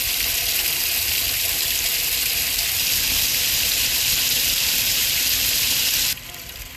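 Water gushing from a pipe into a large metal pot while chicken pieces are washed in it by hand: a steady rushing hiss that cuts off suddenly about six and a half seconds in.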